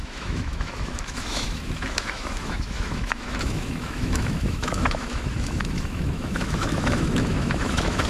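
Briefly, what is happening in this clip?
Mountain bike being ridden down a dirt and rock trail: tyres rolling over rough ground, with frequent sharp rattles and knocks from the bike over bumps, under a steady low rumble of wind on the microphone.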